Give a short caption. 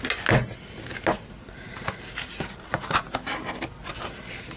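Paper pages of a ring-bound junk journal being handled and turned.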